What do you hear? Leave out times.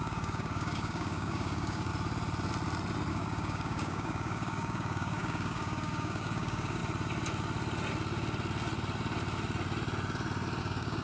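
Engine of a Gravely walk-behind tractor from around 1970 running steadily under load, driving a brush hog whose two stacked blades spin fast as it cuts brush. A few sharp knocks stand out over the drone.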